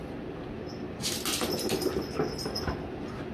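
A quick run of light clicks and scuffling, starting about a second in and lasting a second and a half, with a short burst near the end: a pug's claws and paws on a laminate floor as it moves.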